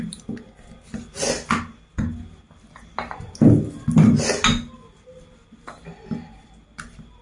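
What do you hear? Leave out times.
Irregular knocks, thuds and rubbing from a rolling pin and hands working a round of dough on a wooden board.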